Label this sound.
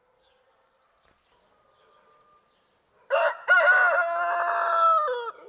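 rooster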